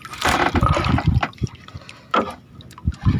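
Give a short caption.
Spinning fishing reel being cranked as line is wound in against a hooked fish, heard as irregular mechanical whirring and knocks.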